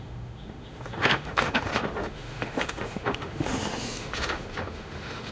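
Chef's knife slicing through a tender smoked beef short rib and scraping on the cutting board: a series of soft clicks and scrapes starting about a second in.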